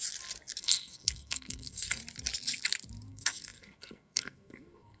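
Close-up mouth sounds of sucking and chewing from a spouted jelly drink pouch, with the plastic crinkling: a dense run of small clicks and crackles for about four seconds, then only a few faint clicks.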